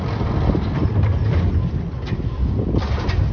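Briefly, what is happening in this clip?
Automated side-loader garbage truck working: the diesel engine runs with sharp knocks and clanks from the lifting arm and cart, and the air brakes hiss.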